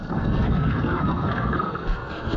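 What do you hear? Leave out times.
Underwater bubbling and gurgling of a diver's exhaled air.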